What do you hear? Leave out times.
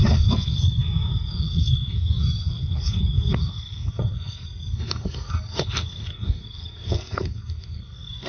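Forest ambience.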